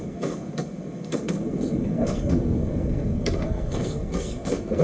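Ratchet of a torque wrench set to 180 clicking as it is worked back and forth to tighten the nut on an alternator's drive gear, in a run of irregular clicks.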